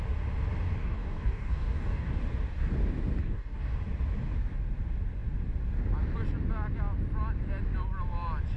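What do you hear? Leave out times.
Wind rushing over a GoPro microphone on a paraglider in flight: a loud, steady rush of airflow.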